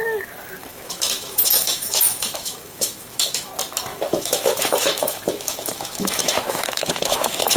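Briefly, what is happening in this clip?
A small dog and a cat scuffling on a hardwood floor: quick clicks of claws and movement, with clinks and jingles from their collars.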